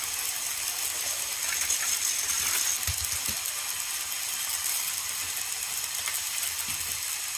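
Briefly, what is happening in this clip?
Several battery-powered Plarail toy trains running on blue plastic track: a steady whirring rattle of small gear motors and wheels clattering over the track joints, with a few sharper knocks.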